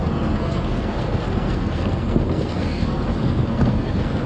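Boat motor running steadily, mixed with wind buffeting the microphone, and a single sharp click about two and a half seconds in.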